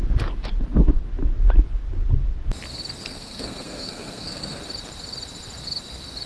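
Footsteps crunching through dry grass, irregular, over a low rumble on the microphone. About two seconds in this cuts off abruptly to a quieter, steady chorus of insects chirping in a fast pulsing rhythm.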